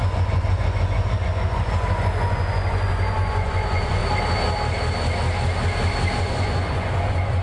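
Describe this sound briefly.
GMU-30 diesel locomotive running past at close range: a steady, pulsing low engine throb, with a thin high whine that drifts slowly down in pitch.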